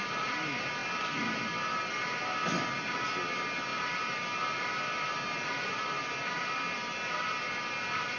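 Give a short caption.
Building fire alarm sounding a continuous, steady electric buzz.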